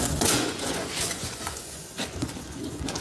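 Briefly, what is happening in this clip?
A large cardboard box being opened by hand: packing tape worked loose and cardboard flaps rubbed, bent and pulled open.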